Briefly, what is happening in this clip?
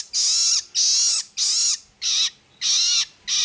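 Juvenile long-tailed shrike (cendet) giving its harsh, arching 'loloan' begging calls, the gaping hunger call of a young bird.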